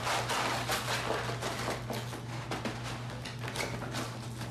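Diamond painting canvas with its plastic cover film being rolled by hand around a tube: soft, irregular rustling and crinkling.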